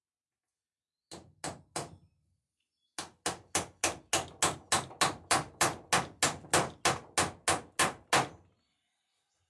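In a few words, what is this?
hammer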